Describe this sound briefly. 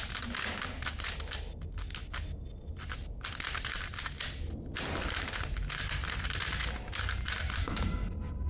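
A 3x3 speed cube being turned fast by hand in a timed solve.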